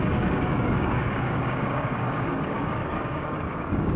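A dense, low rumbling noise with no clear pitch that comes in suddenly, replacing a steady drone, and surges again about four seconds in.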